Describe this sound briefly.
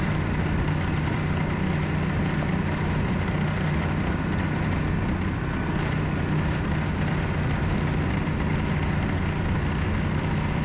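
Predator 420cc 13 hp single-cylinder engine driving a longtail mud motor, running steadily at an even throttle.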